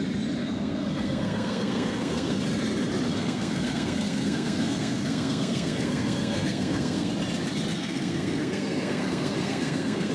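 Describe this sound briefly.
Freight cars of a passing manifest train, mostly loaded gondolas and coal cars with some boxcars, rolling past close by. Their steel wheels make a steady, loud rumble and clatter on the rails, with a faint thin squeal above it.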